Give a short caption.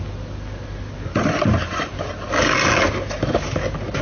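Tablespoon scooping caster sugar out of a bag and tipping it into a mug: irregular bursts of scraping and bag rustling, repeated several times.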